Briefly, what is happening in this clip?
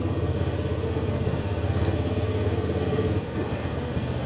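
Motorcycle engine running steadily at low revs.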